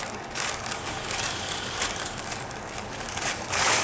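A person drawing a long, airy inhale of vapour through the mouthpiece of an inflated plastic vapour bag, then a loud breathy exhale just before the end.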